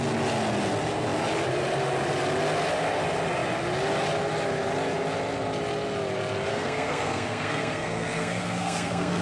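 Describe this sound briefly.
Several sprint car V8 engines racing together, their pitches overlapping and rising and falling as the cars lap the track.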